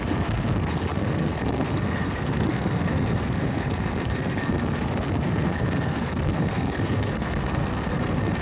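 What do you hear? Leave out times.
Helicopter in flight heard from inside the cabin with the door open: steady engine and rotor noise mixed with rushing wind, with a faint steady high whine.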